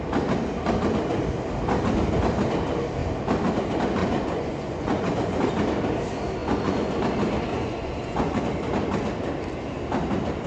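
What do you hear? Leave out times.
Nankai 12000-series 'Southern' limited express train passing close by.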